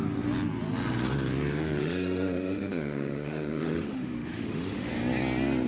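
Motocross dirt bike engines revving up and down as they race through a corner, with one bike passing close about five and a half seconds in.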